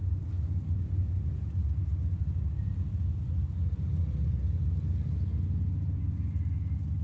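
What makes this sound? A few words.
rumble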